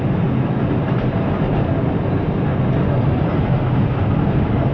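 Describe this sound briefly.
Historic tram running along street track, heard from inside the car: a steady rumble and rattle of wheels and car body.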